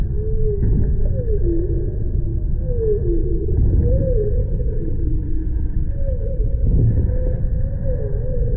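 Slowed-down, pitched-down sound from slow-motion footage: a low muddy rumble with slow gliding tones that rise and fall, and a few dull thuds of a jogger's footfalls on stone pavers. Just before the end it switches to normal-speed sound.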